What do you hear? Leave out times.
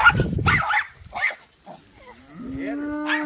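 A calf calling.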